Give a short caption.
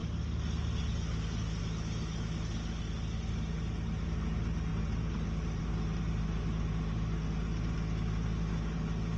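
A heavy truck's engine running steadily under way, heard from inside the cab.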